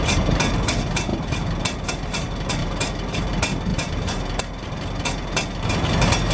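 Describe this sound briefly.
Farmall Super H's four-cylinder engine idling steadily, its hinged exhaust rain cap lifting and tapping back down on the stack with the exhaust pulses in a rapid, uneven clatter.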